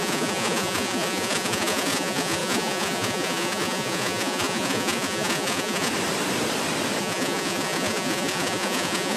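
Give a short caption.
Floodwater of a swollen, muddy river rushing through a town and under a bridge: a loud, steady, unbroken rush of water.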